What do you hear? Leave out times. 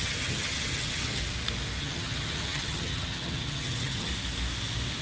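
Garlic steak and vegetables sizzling on a hot cast-iron sizzle platter.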